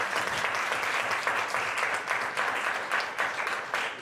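Congregation applauding at the close of a sermon, a dense, loud, steady clapping.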